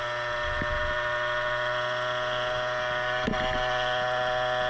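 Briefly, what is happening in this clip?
Small 52cc big-bore two-stroke engine of a motorized scooter running at steady high revs.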